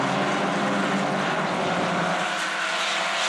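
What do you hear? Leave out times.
Several IMCA Sport Compact race cars running hard on a dirt oval, their four-cylinder engines overlapping and rising and falling in pitch as they lap the track.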